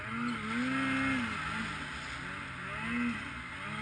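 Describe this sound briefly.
2022 Ski-Doo Freeride 850 Turbo snowmobile's two-stroke engine revving up and falling back over and over as the throttle is worked through deep powder, over a steady rush of track and snow noise.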